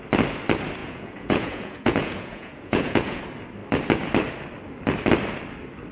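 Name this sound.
fireworks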